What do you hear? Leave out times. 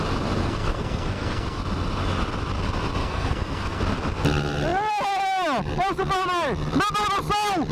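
Motorcycle riding at road speed, heard from the rider's position: steady engine and rushing wind noise.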